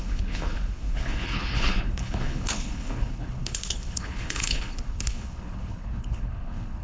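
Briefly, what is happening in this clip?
Close handling noises.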